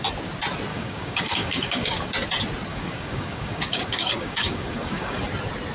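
Computer keyboard keystrokes in a few short bursts, typing a user name and password at a login prompt.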